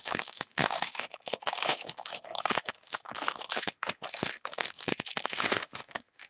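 A foil trading-card pack wrapper being torn open and crinkled in the hands. The crackling is dense, then thins to a few clicks about five and a half seconds in.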